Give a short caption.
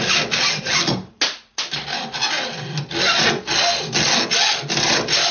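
Hand hacksaw sawing through an old corn knife with quick, even back-and-forth strokes. It runs in three long stretches.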